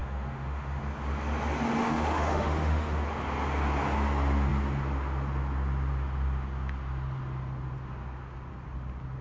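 Thunder following a lightning flash: a rumble that builds about one and a half seconds in, holds for a few seconds and rolls away slowly.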